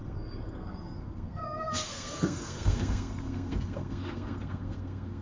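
Volvo Carrus city bus heard from inside, its engine humming low and steady. About one and a half seconds in there is a short squeal, then a sudden hiss of air that fades over about a second, with a few knocks.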